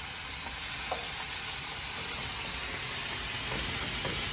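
Stir-fry vegetables sizzling steadily in a hot frying pan on high heat, a dash of water just added to make steam, with a wooden spatula stirring them and knocking lightly a few times.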